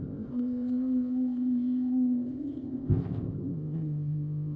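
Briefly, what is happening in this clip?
Garbage truck engine idling steadily, heard at the rear-loader hopper, with repeated knocks and thuds of trash bags and carts hitting the hopper.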